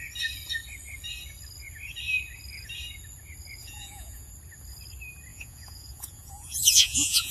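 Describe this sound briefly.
Outdoor forest ambience: a steady high-pitched insect drone with chirping calls and scattered clicks and knocks.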